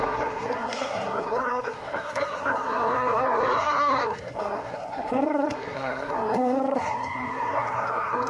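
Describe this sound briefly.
A large flock of brown egg-laying hens clucking and calling, with many overlapping drawn-out calls.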